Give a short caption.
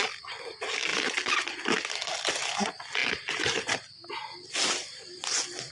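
Machete chopping through the base of a large bamboo shoot.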